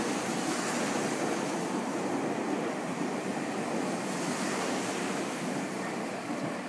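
Tokyu 6000 series electric train running through a station at speed without stopping: a steady rush of wheel and air noise that begins to fade near the end.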